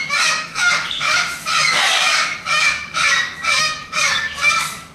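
A bird calling loudly over and over in harsh squawks, about three calls a second, dying away near the end.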